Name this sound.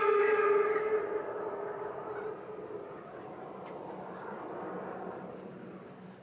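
horn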